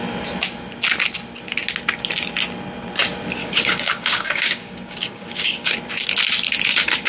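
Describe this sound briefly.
Plastic shrink wrap being picked at, torn and peeled off a plastic pressed-powder compact.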